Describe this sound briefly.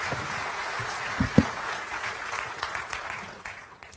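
Lecture-hall audience applauding to welcome a speaker.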